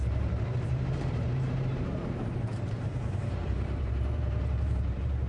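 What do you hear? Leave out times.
Semi truck's diesel engine heard from inside the cab, a steady low drone under load that rises and falls in pitch and level several times as the truck pulls through a roundabout and gets back up to speed.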